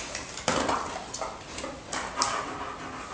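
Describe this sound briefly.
German Shepherd panting, irregular breathy huffs with a few louder bursts.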